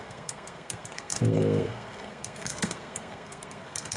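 Keystrokes on a computer keyboard, in scattered short clusters of clicks, as a line of code is deleted and retyped. A brief low vocal sound comes about one and a half seconds in.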